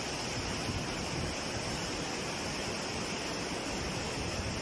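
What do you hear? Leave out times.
Steady rushing of fast-flowing floodwater and heavy rain, in short clips that cut abruptly from one to the next.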